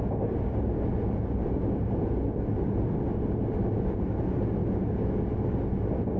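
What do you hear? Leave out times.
JR Central 315 series electric train running at speed, heard from inside a motor car: a steady rumble of wheels on rail, with the hum of its Toshiba hybrid SiC VVVF-driven traction motors.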